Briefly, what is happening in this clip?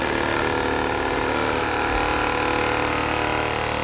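Scale RC construction trucks running, with an engine sound that idles and shifts up and down in pitch several times.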